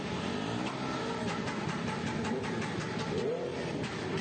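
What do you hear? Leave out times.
Several motorcycle engines running and being revved, their pitch rising and falling over one another.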